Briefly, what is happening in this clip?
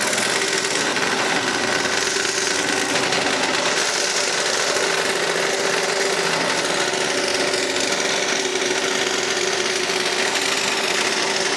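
Scroll saw running steadily, its reciprocating blade cutting through a wooden workpiece as it is fed by hand.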